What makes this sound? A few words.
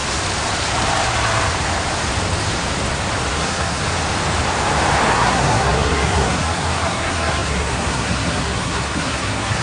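ambient noise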